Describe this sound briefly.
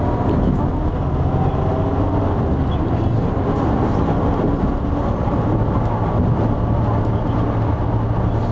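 Diesel guideway bus running at steady speed along its elevated concrete guideway, heard from inside the front of the cabin: a constant low engine hum over tyre and running noise.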